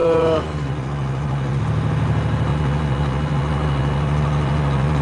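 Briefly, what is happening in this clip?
Heavy diesel semi-truck engine pulling steadily, heard from inside the cab.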